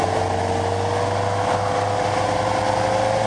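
Mercedes-Benz Unimog 404's petrol straight-six engine running under load as the truck crawls through deep mud, its note rising slowly and steadily.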